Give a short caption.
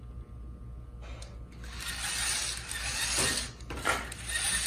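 A metal-framed VEX competition robot being handled by hand, tilted up and set back down on foam field tiles. Its frame and wheels make scraping and rattling sounds, with a series of sharp clicks and knocks.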